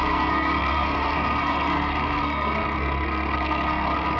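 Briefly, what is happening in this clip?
Motorcycle engine running at road speed on a winding road, its pitch rising and falling with the throttle.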